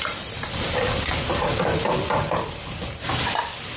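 Diced pork sizzling as it fries in oil in a frying pan, stirred with a wooden spatula that scrapes and taps against the pan several times.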